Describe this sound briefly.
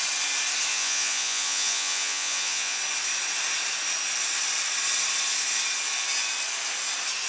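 Corded circular saw running under load, making a long continuous cut 1 3/8 inch deep along laminated wooden timber.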